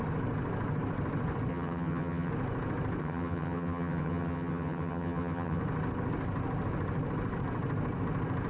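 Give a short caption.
An engine idling with a steady, even drone, unchanging throughout.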